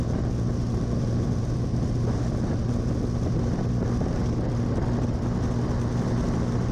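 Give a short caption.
Motorcycle engine running at a steady cruising speed, a constant low drone that holds its pitch, mixed with a steady rushing noise of wind and road.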